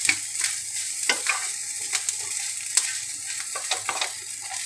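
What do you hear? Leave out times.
Clam meat frying in coconut oil, sizzling steadily while a spatula stirs it round the pan, with frequent sharp scrapes and clicks of the spatula against the pan.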